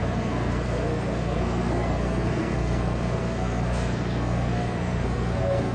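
R160 subway train standing in the station with its doors open, its air conditioning and onboard equipment giving a steady low hum.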